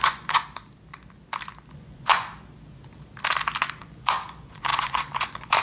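Rubik's Clock puzzle being worked by hand: its wheels click through their positions in several short runs of rapid clicks, with a few louder single clicks, as of pins being pushed, about two seconds in, around four seconds in, and near the end.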